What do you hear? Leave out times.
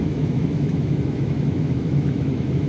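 Steady roar of jet engines and rushing air inside a jet airliner's cabin, heard from a seat over the wing.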